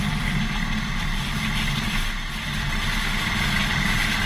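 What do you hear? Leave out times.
Harley-Davidson Dyna Fat Bob's V-twin engine running steadily, heard close up from a camera mounted on the motorcycle.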